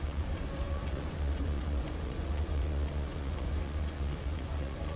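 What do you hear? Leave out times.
Westclox alarm clock ticking steadily as it runs down toward its alarm, over a steady low hum.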